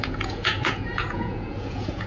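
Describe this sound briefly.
Small plastic toy kitchen pieces clicking and tapping as they are opened, handled and set down on a hard tabletop.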